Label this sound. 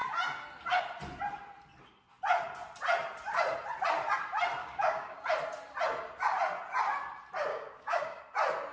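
dog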